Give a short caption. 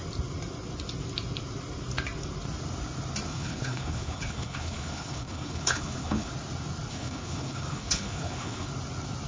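Mini donut dough balls frying in hot oil.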